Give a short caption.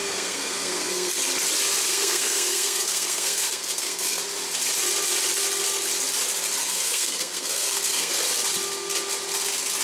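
Riccar 100 10-amp upright bagged vacuum cleaner running steadily while being pushed back and forth over carpet, with a steady motor hum under a high rush of air that swells and fades from stroke to stroke.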